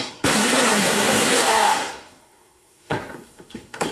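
An impact wrench rattling as it undoes a bolt under the truck: a short burst, then one longer run of about a second and a half that fades out. A few light tool knocks follow near the end.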